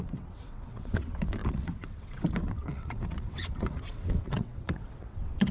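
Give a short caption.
Irregular knocks and clatter of gear against a plastic fishing kayak and its camera arch, over a low rumble, as the boat and mount are jostled.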